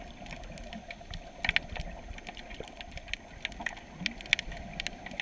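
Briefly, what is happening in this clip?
Underwater sound picked up by a submerged camera: a dull, steady water wash scattered with frequent short clicks and crackles.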